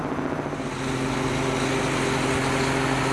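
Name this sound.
traffic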